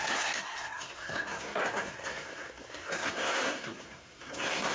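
Monitor box and its packaging being opened and handled: irregular rustling and scraping of cardboard and plastic wrap, with a sharp click near the end.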